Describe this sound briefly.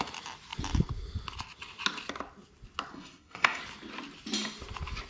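Hand work with a screwdriver on the bike's frame and battery bay: scattered clicks, scrapes and rubbing of the tool, screws and hands on plastic and metal parts.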